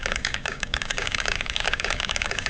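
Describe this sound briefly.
Fast typing, about 122 words a minute, on a KBD67 MkII mechanical keyboard with lubed Gateron Yellow linear switches and doubleshot ABS keycaps.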